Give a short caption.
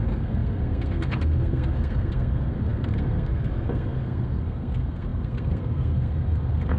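Car driving on a smooth asphalt road, heard from inside the cabin: a steady low rumble of engine and tyres.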